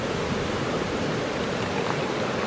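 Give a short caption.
Steady rush of a nearby stream, with hot water poured from an enamel pot splashing into enamel mugs.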